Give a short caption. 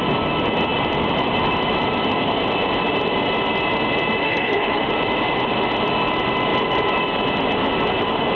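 Mineral-water bottling line running, its conveyors carrying plastic bottles: a loud, steady machine din with several high whining tones over it.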